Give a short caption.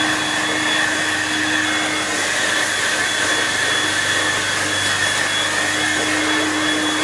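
Husqvarna 436 LiB battery-powered handheld leaf blower running steadily, blowing leaves and pruning debris out from under shrubs: a steady rush of air with a high electric whine.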